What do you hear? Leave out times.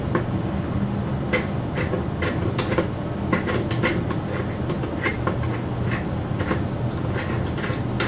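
Small irregular clicks and taps of metal coaxial cable connectors being screwed tight on a Ubiquiti Rocket M5 radio and knocking against its plastic case. A few sharper clicks stand out over a low steady hum.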